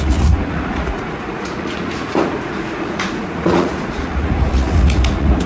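Two short knocks about a second and a half apart over a steady hiss of room noise.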